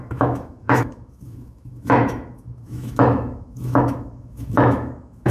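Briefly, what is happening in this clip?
A kitchen knife cutting broccoli florets on a bamboo cutting board.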